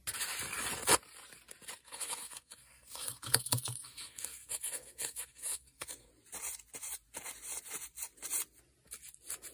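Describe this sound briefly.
Close-up handling sounds of nail-art work.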